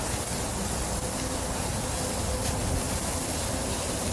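Gas grill's burners running under sizzling burger patties: a steady hiss with a low rumble.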